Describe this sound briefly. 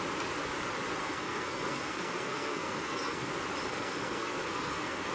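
Fast mountain creek rushing and splashing over rocks, a steady even noise. Over it runs a string of short, thin, high chirps.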